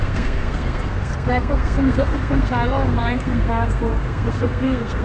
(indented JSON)
{
  "title": "čopova cesta, ljubljana - street reading-fragment 4",
  "date": "2013-06-07 19:09:00",
  "description": "this sonorous fragment is part of Sitting by the window, on a white chair. Karl Liebknecht Straße 11, Berlin, collection of 18 \"on site\" textual fragments ... Ljubljana variation\nSecret listening to Eurydice 10, as part of Public reading 10",
  "latitude": "46.05",
  "longitude": "14.50",
  "altitude": "310",
  "timezone": "Europe/Ljubljana"
}